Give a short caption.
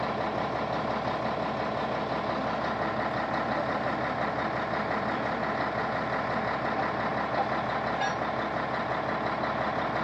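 Heavy diesel truck engines idling steadily.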